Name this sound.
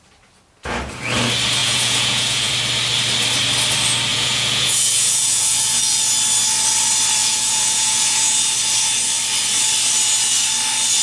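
table saw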